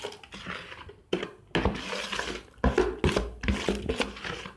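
A spoon scraping and clinking against a bowl and a jar as spice-coated raw mango pickle pieces are spooned into the jar: a run of irregular knocks and scrapes.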